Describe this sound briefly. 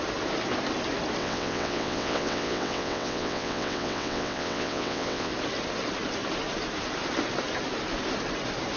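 Steady recorded rain: an even, unbroken hiss of rainfall with no changes in level.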